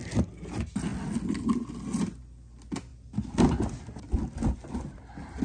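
Cardboard box being opened: a utility knife slitting the box, then the cardboard flaps pulled back and rustling, with irregular scrapes, clicks and knocks as the box is handled.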